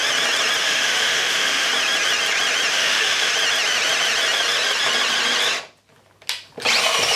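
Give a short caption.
Cordless drill turning a self-feeding cylinder-head wood bit as it bores steadily into a wooden beam, cutting large chips, with a wavering whine.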